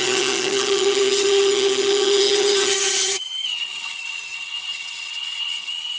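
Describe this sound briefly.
Dremel rotary tool spinning up to a steady high whine and grinding at the axle rivet of a pressed-steel toy truck wheel.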